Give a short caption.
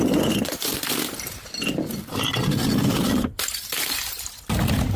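Glass bottles and other objects being smashed and crushed, a run of loud crunching and shattering. It comes in several separate stretches that start and stop abruptly.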